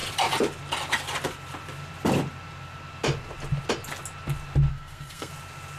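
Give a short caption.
Trading card boxes and packs being handled and opened: scattered crinkles, clicks and taps coming in short clusters, over a faint steady hum.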